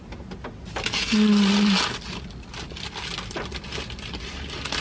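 A person chewing a bite of a breakfast sandwich, with small mouth clicks and the paper bag crinkling. A short steady hummed "mmm" comes about a second in, over a louder rustle, and there is another rustle near the end.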